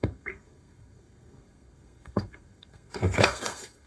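Plastic squeeze bottle of white acrylic paint handled over a paper cup: two quiet clicks about two seconds apart, with a brief squirt just after the first as paint is squeezed out.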